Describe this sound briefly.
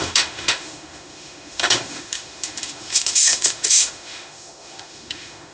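Scattered clicks and knocks of a microwave oven's circuit board and repair tools being handled on a workbench.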